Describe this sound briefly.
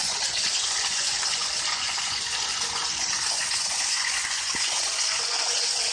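Heavy rain falling and splashing onto wet ground and puddles, a steady hiss of water.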